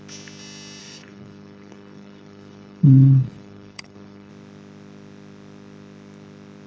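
Steady electrical mains hum with a hiss from the recording chain. About two and a half seconds in there is a brief low voiced sound, and just after it a single sharp click.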